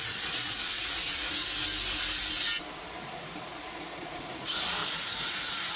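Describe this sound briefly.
Angle grinder grinding the teeth of a steel gear clamped in a bench vise.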